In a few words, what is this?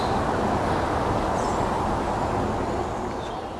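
ambience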